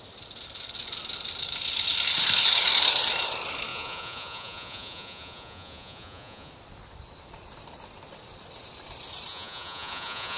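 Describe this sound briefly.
Roundhouse Katie live-steam garden-railway locomotive running on the track, its rapid steam exhaust beats and hiss rattling like a ratchet.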